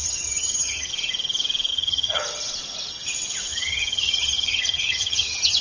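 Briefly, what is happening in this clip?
Chorus of crickets and other insects.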